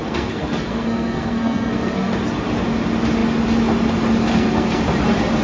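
SBB Re 460 electric locomotive and EW IV passenger coaches rolling through the station, a steady hum over the rumble of wheels on rail with faint clicks, growing slowly louder as the coaches pass.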